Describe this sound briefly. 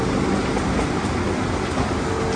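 VR Pendolino Sm3 electric train standing at the platform with its equipment running as a steady hum.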